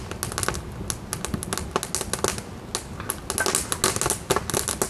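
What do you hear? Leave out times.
Wood campfire of split kindling crackling and popping, a dense, irregular run of sharp snaps.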